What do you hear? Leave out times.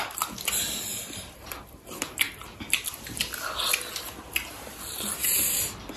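People chewing and eating, with scattered soft mouth clicks.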